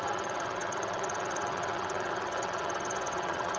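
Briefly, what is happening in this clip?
Milling machine spindle running at just over 500 RPM with a 12 mm high-speed-steel end mill taking a 1 mm (40 thou) cut in metal: a steady machining hum and hiss, with a little vibration.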